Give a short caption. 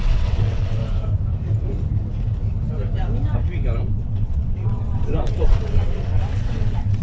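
Steady low engine and road rumble inside a 2022 Iveco minibus under way.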